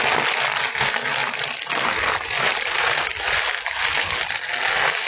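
Red foil helium balloon crinkling as it is squeezed in the hands, with a steady breathy rush of helium being sucked out of its neck by mouth.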